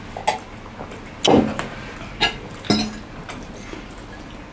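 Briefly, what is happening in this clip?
Forks clinking and scraping on ceramic plates in scattered short clicks.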